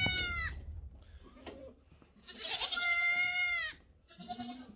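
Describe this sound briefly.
Goats bleating.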